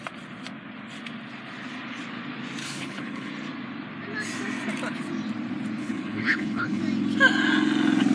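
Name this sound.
car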